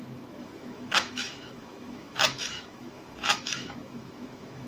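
Kitchen knife slicing garlic cloves and knocking on a wooden cutting board: six sharp taps in three pairs, about a second apart.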